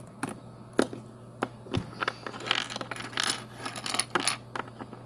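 Small hard plastic toy figures and their miniature furniture clicking and clattering as they are picked up and set down on a tabletop, in a quick irregular run of sharp clicks and short clatters.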